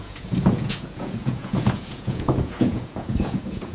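Footsteps of several people walking in a narrow corridor: irregular knocks of shoes on the floor, several a second.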